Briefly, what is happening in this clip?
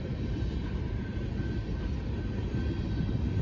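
Empty coal train's cars rolling past at close range, a steady loud rumble of wheels on rail.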